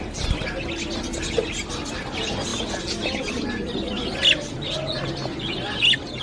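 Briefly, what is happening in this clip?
Small birds chirping and whistling in the background, with a few sharp clicks and taps from handling a wooden block fitted with a ball bearing.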